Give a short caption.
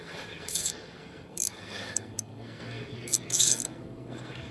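Irregular clicks, clinks and scrapes of fishing tackle handled in a small aluminium boat, over a low steady hum.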